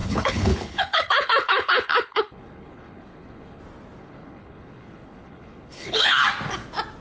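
A person laughing: a quick run of 'ha-ha-ha' pulses starting about a second in, then a short, higher-pitched vocal outburst near the end.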